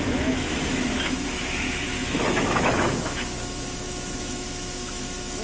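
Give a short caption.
Railway couplers meeting as a locomotive is coupled to a carriage.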